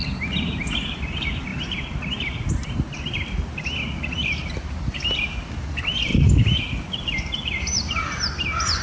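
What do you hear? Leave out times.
Small birds chirping in several bouts of quick, repeated trills over a low, steady hum.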